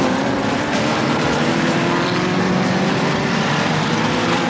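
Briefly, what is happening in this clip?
Several vintage racing cars' engines running together at speed, their pitch climbing steadily as they accelerate.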